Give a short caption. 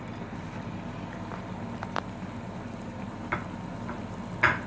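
Spring rolls deep-frying in a pan of hot oil: a steady sizzle with occasional sharp pops.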